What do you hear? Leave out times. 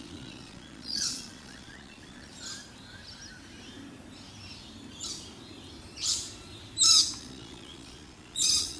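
Birds chirping.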